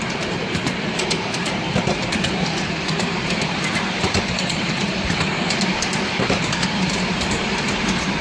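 Miniature ride-on railway train running along the track: a steady rolling rumble of wheels on rail, with sharp clicks in close pairs about every two seconds as the wheels cross rail joints.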